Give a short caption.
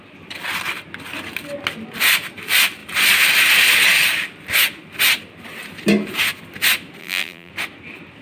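A steel spoon spreading fat over chapatis, and the chapatis rubbing against each other and the steel plate as they are handled: a run of short rubbing and scraping strokes.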